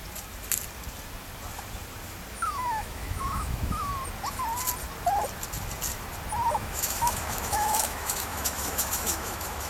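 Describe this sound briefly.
Rat terrier whining in short, high, sliding whimpers, in two runs with a pause between. Dry leaves crackle underfoot.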